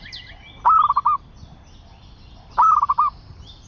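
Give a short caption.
Zebra dove cooing.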